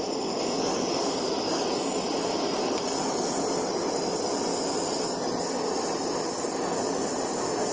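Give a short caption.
Butane gas torch burning with a steady hiss.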